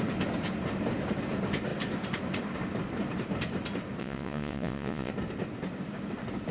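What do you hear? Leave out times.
Steam-hauled train passing and drawing away, its coach wheels clicking over the rail joints as the sound fades.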